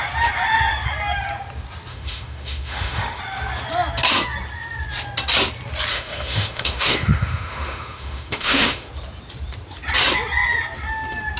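A rooster crowing, with several short, sharp noises close by.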